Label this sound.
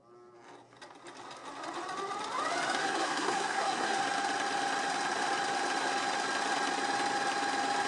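sewing machine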